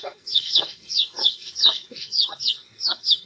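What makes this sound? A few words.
chick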